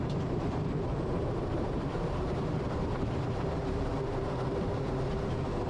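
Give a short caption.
Quest Kodiak's Pratt & Whitney PT6A turboprop and propeller running steadily with wind rush as the plane touches down and rolls out on a muddy grass strip.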